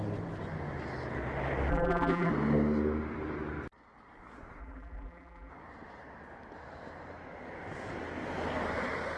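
Cars passing on a street. The first passes with a steady engine note, growing louder, and cuts off abruptly about three and a half seconds in. Then the road noise of another car builds up and passes near the end.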